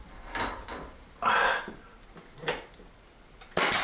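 Pneumatic pin nailer firing twice in quick succession near the end, two sharp cracks driving pins through wooden trim into the ceiling. Softer rustles and knocks of handling come before.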